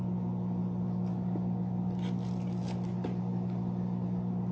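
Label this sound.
microwave oven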